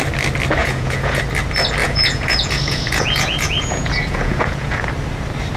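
A hand spray bottle of soapy water squirted in a quick run of spritzes onto a big truck tire's bead to lubricate it for breaking the bead, stopping a little past the middle. A few short bird chirps around the middle, over a steady low hum.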